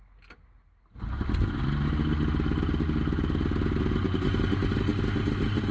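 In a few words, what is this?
snowmobile engine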